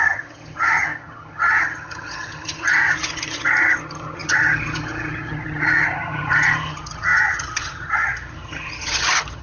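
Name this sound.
common myna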